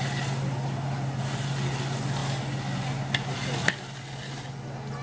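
Steady outdoor hiss with a constant low hum beneath it, broken by two sharp clicks about three and three and a half seconds in, after which the hiss eases.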